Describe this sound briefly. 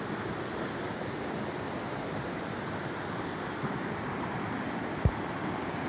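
Steady rushing roar of a creek running high through rapids.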